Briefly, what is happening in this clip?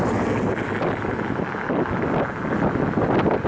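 Grand Trunk Western EMD GP38-2 diesel locomotive, its two-stroke V16 engine running, moving slowly at the head of loaded ballast gondolas. Wind buffets the microphone.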